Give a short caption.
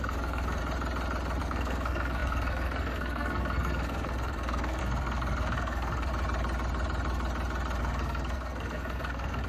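Tractor engine sound running steadily at idle.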